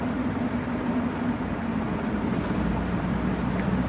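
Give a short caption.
Encon (Crompton Greaves) Princess ceiling fan running at speed: a steady motor hum under the even rush of air from the spinning blades.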